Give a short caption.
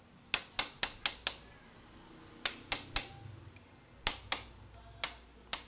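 Hammer striking a steel punch set against the slotted lower lock nut of a motorcycle steering head, driving the nut counterclockwise to loosen it. Sharp metallic taps come in quick groups of two to five, with short pauses between groups.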